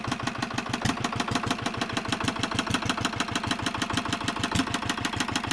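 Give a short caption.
Petter single-cylinder diesel stationary engine just after a hand-crank start.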